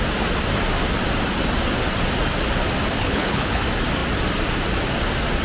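Iguazu Falls pouring down close by: a loud, steady, even rush of falling water.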